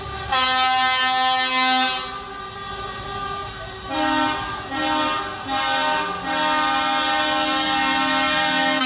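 Truck air horns sounding: a long held blast about half a second in, a few short toots around the middle, then long held blasts, with more than one horn's pitch sounding at once.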